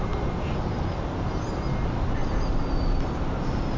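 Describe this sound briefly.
Outdoor ambience: a steady low rumble with a few faint, brief bird chirps scattered through it.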